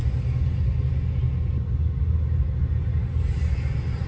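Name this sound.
paint applicator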